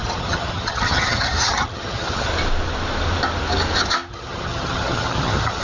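Steel parts of an Anevay Frontier portable wood-burning stove being fitted together, with light metal clinks and scraping over a steady low rumble.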